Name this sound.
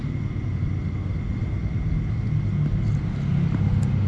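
rumble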